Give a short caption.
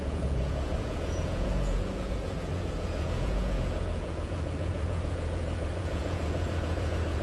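Taiwan Railway DR2300-series diesel railcar running steadily with a low engine drone as it rolls along the track.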